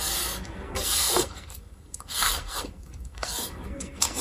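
Someone eating instant cup noodles: about five short, faint hissing slurps with chewing, roughly a second apart.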